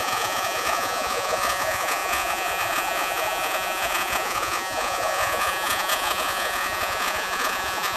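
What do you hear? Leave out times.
Handheld hair dryer running steadily, blowing air across a wet poured-acrylic canvas; its tone shifts slightly as it is moved over the paint.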